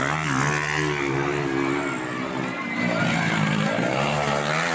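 Small motorcycle engines revving on a dirt track, the engine note rising and falling with the throttle and growing louder again about three seconds in as a bike comes by.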